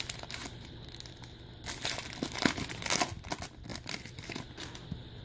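Foil wrapper of a Bowman Platinum baseball card pack crinkling as it is torn open by hand: an uneven run of crackles, loudest in clusters about two to three seconds in.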